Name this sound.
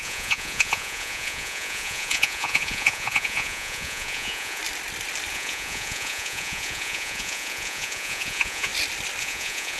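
hand tools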